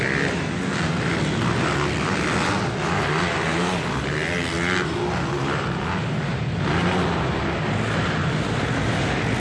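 Several pit bike engines racing together, revving up and down over one another as the bikes ride the jumps and corners.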